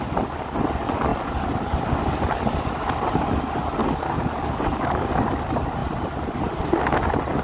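Wind buffeting the microphone of a camera on a moving vehicle, a steady rumbling flutter, with the vehicle's running noise underneath.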